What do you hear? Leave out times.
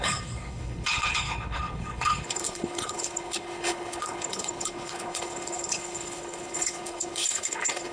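Steel tools and lathe spindle parts clinking and tapping against each other, a few of the strikes ringing briefly, in an irregular run of light metallic clicks.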